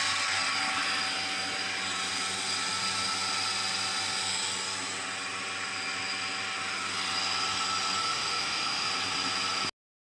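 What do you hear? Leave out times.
The 1.5 HP vacuum pump of a single-bucket milking machine running with a steady mechanical drone.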